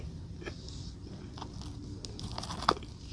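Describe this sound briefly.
Close-miked mouth sounds of someone eating sweets: scattered crunches and wet chewing clicks.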